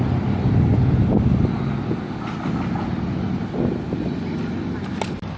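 A motor vehicle's engine running as a steady low hum, loudest about half a second in and then slowly fading.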